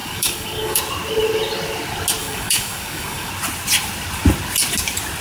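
Sharp metallic clicks from an 1889 Bodeo revolver being loaded by hand, cartridges going in through the loading gate and the cylinder turned round, about eight clicks spread out, with a soft thump about four and a half seconds in.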